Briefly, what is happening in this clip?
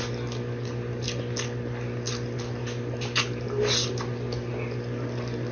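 Close-miked eating: wet chewing, lip smacks and mouth clicks as mouthfuls of rice are taken by hand, over a steady low hum.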